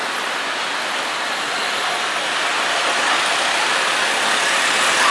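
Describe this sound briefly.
Road traffic on a city street: cars and motorbikes passing, a steady wash of engine and tyre noise.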